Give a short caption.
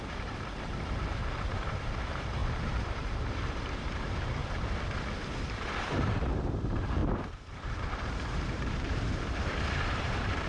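Wind rushing over the microphone and skis sliding and scraping on the piste snow during a downhill run. The noise is steady.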